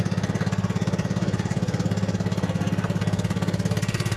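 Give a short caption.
Small engine of a wooden outrigger fishing boat running steadily under way: a loud, even, rapid chugging.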